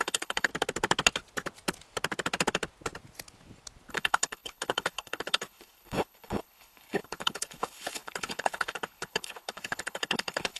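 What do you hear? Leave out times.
Carving hatchet chopping a green trembling-aspen spoon blank against a stump block.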